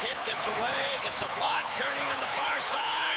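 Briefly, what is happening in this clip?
Men's voices talking throughout, as in television sports commentary, over a steady background haze of stadium noise.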